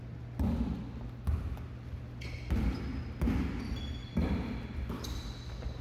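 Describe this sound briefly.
A basketball bouncing on a hardwood gym floor as it is dribbled.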